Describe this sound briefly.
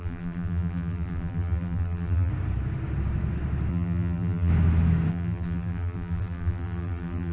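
Bus engine and road noise heard from inside the cabin as the bus pulls away.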